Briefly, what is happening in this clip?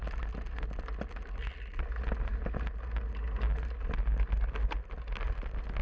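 Cyclocross bike ridden over bumpy grass and dirt: steady wind rumble on the mounted camera's microphone, with tyres and a rattling frame and drivetrain over rough ground.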